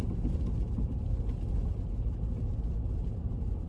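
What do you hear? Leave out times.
Car driving along a snow-covered street.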